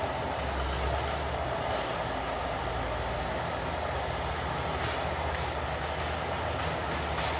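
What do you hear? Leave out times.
Diesel engine of a forestry harvester running steadily as it works, a constant low drone under an even hiss.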